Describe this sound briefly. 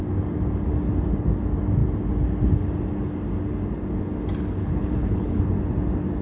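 ŽFBH class 441 electric locomotive with a freight train, still far off and approaching: a steady low rumble with a constant hum.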